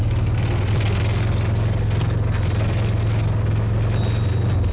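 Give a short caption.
Engine of a Kubota utility vehicle running loud and steady while the vehicle drives along.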